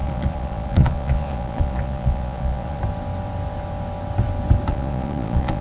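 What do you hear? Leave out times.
A few irregular computer keyboard and mouse clicks while a line of code is copied and pasted, over a steady electrical hum.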